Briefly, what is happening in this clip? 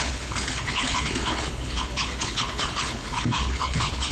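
Small dog panting quietly, with scattered light clicks and taps.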